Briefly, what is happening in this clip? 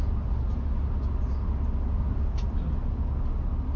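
Steady low rumble of a Mercedes-Benz Travego coach cruising at highway speed, heard from inside the front of the cabin: engine and tyre noise at an even level, with a few faint ticks.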